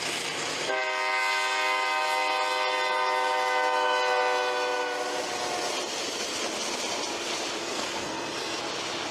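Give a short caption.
Horn of the lead locomotive, a BNSF GE Dash 9 (D9-44CW), sounding the grade-crossing signal: long, long, short, long, a chord of several steady tones. After the last blast the diesel locomotives and loaded tank cars run past, with the clatter of steel wheels on rail joints.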